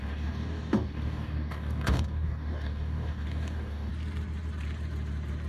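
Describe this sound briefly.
1964½ Ford Mustang idling steadily.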